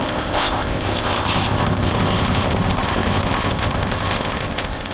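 Sailboat winch ratcheting with fast, even clicks as the main halyard is wound in under the weight of a hanging outboard motor.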